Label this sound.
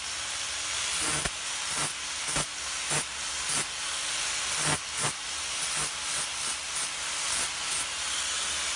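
angle grinder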